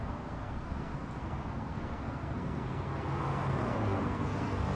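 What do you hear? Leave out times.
Steady road traffic from a busy multi-lane road.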